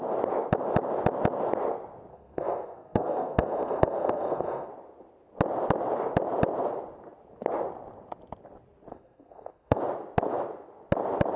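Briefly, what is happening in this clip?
Rapid pistol shots from a stainless semi-automatic competition pistol, fired in quick pairs and short strings of three to six shots with pauses between, each string echoing off the range berms.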